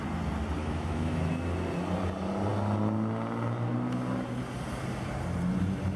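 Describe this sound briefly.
Heavy diesel truck engines pulling past on a highway, with road noise.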